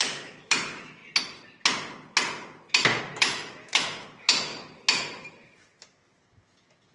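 Hand hammer striking a chisel to chase a plastered wall for conduit: a steady run of about ten sharp blows, about two a second, which stops about five seconds in.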